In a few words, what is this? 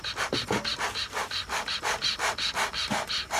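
smoker bellows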